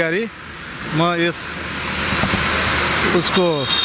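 Road traffic passing close by: a vehicle's engine and tyre noise growing louder over about two seconds, with short snatches of a man's speech.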